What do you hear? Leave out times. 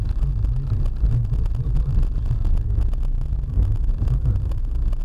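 Car driving at low speed, heard inside the cabin through a dashcam microphone: a steady low engine and road rumble.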